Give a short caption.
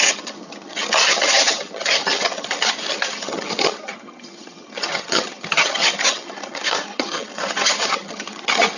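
Pink latex modelling balloons being twisted and handled, the latex rubbing and squeaking against itself in irregular bursts with short pauses between them.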